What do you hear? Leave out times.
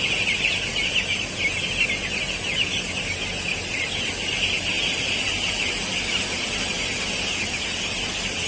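Continuous, dense peeping of a large flock of nine-day-old broiler chicks.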